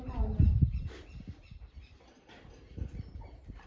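A person's voice sounds briefly in the first second over a low rumble, followed by scattered faint clicks.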